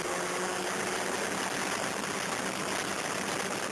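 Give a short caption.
Sport motorcycle engine at track speed, heard from the bike itself under heavy rushing noise.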